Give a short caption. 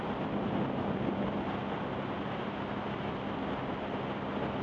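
Ski boat engine running at speed, around 41 mph.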